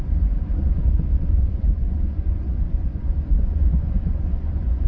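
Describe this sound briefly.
Steady low rumble of a car driving on a snow-covered road, heard from inside the vehicle.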